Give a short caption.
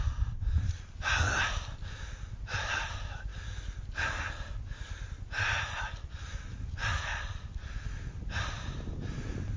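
A winded person gasping and wheezing for breath in a rapid, ragged series, knocked breathless by a hard fall. Wind rumbles on the helmet camera's microphone underneath.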